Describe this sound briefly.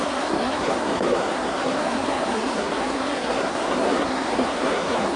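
Steady rushing of running water.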